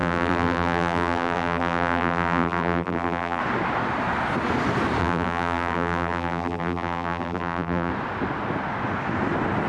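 Steady roar of city road traffic, an even rumble with no single vehicle standing out.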